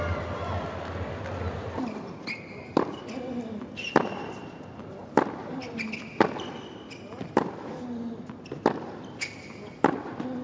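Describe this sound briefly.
Tennis rally on a hard court.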